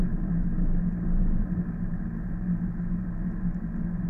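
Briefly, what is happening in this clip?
Steady, muffled rolling rumble of an e-bike in motion, heard from a camera on the bike: wind and tyre noise with a constant low hum under it.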